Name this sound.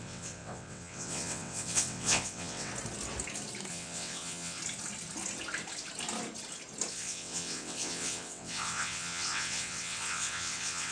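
water tap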